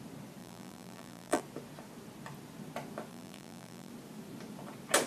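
A baby's mouth working on a plastic feeding spoon: a few faint clicks and ticks, then two short smacking sounds near the end while the spoon is in the mouth.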